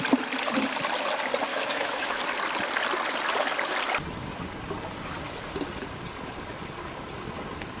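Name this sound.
coffee percolator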